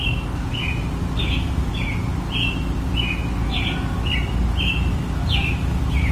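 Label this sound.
bird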